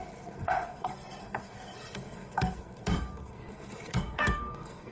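A wooden spatula scraping crumbly roux out of a stainless steel pan into a pot of chicken stock: a series of sharp knocks and scrapes of wood on metal, two of them leaving a brief metallic ring.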